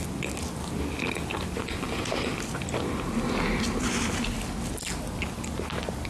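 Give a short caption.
Close-miked ASMR eating sounds: a person chewing soft chocolate cream cake off a plastic spoon, with many small sharp mouth clicks and smacks.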